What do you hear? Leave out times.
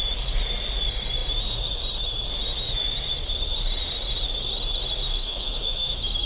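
A long, steady hiss of breath blown out through pursed lips, like air slowly leaving a punctured tyre. It is one slow, controlled exhalation drawn out for almost half a minute, fading gradually.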